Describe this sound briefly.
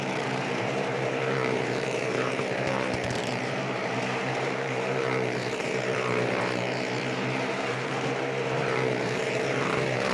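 Motorcycle engines running hard as the bikes circle the vertical wooden wall of a Wall of Death.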